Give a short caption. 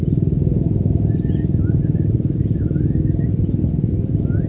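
A steady low engine-like rumble, with faint short high chirps wavering above it now and then.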